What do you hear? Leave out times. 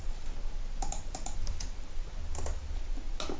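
Computer keyboard being typed on: short runs of key clicks with pauses between them, over a low steady hum.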